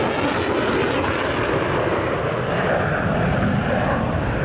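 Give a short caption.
Fighter jet engines running at high power through low airshow passes: continuous, loud jet noise.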